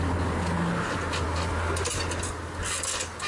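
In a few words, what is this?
engine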